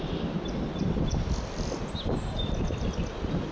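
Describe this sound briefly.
Wind buffeting the microphone.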